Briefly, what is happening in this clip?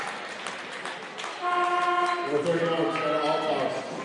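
Basketball dribbling and bouncing on a hardwood gym floor, with players and spectators shouting, in a large echoing gym.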